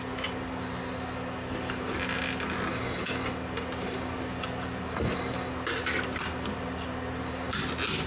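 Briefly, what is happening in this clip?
Light clicks and taps of small parts being handled on a circuit board at its power-supply section, where the fuse is being changed.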